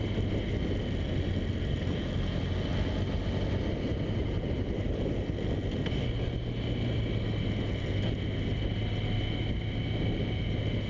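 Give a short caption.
Honda motorcycle engine and exhaust running at a steady cruise under way, heard from a camera mounted on the bike, with heavy wind and road noise.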